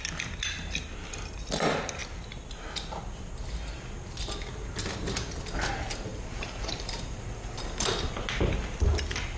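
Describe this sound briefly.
Metal keys and tools clinking, with irregular knocks from someone moving about and handling a door.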